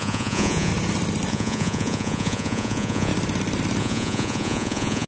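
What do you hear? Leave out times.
Diesel engine of a home-built motorcycle running steadily as it is ridden along the road, heard from a following motorcycle with road and wind noise.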